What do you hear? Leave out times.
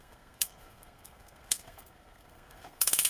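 Small clicks and snips of a cutting tool and of hands working a bundle of blue electrical wires.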